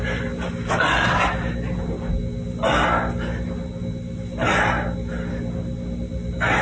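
A man's hard exhalations while doing curl-ups, one short breath about every two seconds, four in all, faint.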